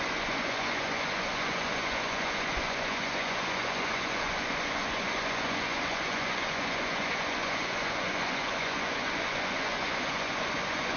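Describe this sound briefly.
Small woodland waterfall splashing over rocks into a pool: a steady rushing of water.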